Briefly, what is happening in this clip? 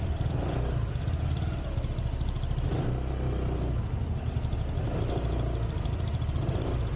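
Motorcycle engine running steadily at low speed with a low rumble, heard from the bike while riding slowly behind a motorcycle with a sidecar.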